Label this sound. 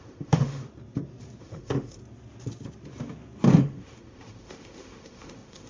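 refrigerator door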